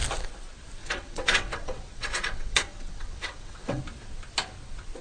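Irregular clicks and light metallic taps of a hydraulic hose's threaded end fitting being handled and hand-tightened onto its connector.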